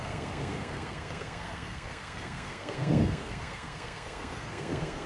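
Steady rushing noise with no clear pitch, a brief low thump about three seconds in, and a much louder rush cutting in suddenly just before the end.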